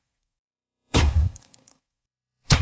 Sound effects > Animals
custom lizard insomiac inspired footstep 06252025
custom sound of insomiac inspired lizard footstep sound.
animal, animalistic, bass, beast, creature, demon, designed, dinosaur, dragon, evil, fantasy, foot, footstep, giant, gigantic, heavy, huge, insomiac, lizard, medieval, monster, monsterous, mutant, prehistoric, spiderman, step, stomp, thump, walk